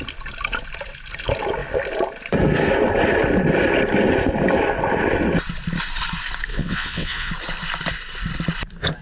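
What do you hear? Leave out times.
Underwater recording: water rushing and gurgling around the submerged camera as a diver swims.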